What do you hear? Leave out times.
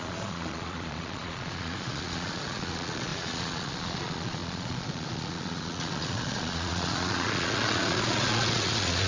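Road traffic noise, a steady rush, with a motor vehicle passing close by.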